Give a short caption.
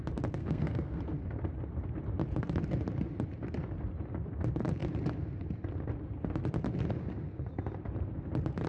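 Large aerial fireworks display: shells bursting in a dense, continuous barrage with rapid crackling throughout.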